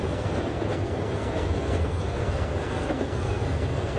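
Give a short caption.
Double-stack intermodal freight train passing close.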